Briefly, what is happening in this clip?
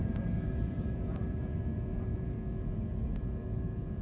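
Airbus A320-200 jet engines spooling up to takeoff thrust, heard from inside the cabin.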